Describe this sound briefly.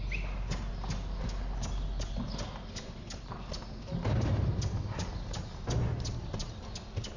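A black Spanish horse stepping and prancing in place while worked in hand.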